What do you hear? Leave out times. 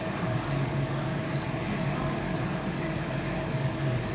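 Okuma Multus mill-turn machine milling the helical flights of a screw with an end mill while the part turns on the C axis, under flood coolant. The cut, spindle and coolant spray make a steady, unbroken machining noise with a constant tone running through it.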